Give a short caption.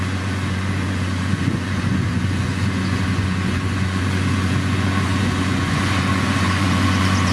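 Diesel engine of heavy road-construction machinery running steadily with a low, even hum, growing gradually louder as its higher-pitched mechanical noise builds.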